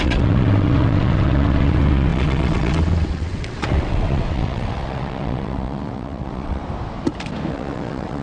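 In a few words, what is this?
UTV engine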